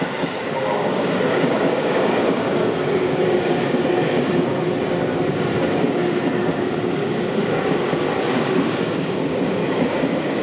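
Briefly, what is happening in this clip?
Seibu 6000 series ten-car electric train passing close, with wheels on rail and the whine of its refurbished traction equipment, whose pitch falls as the train slows.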